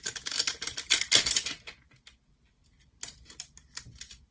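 Sheet of clear plastic stamps crackling and crinkling as a stamp is peeled off its backing. After a short pause come a few fainter light clicks.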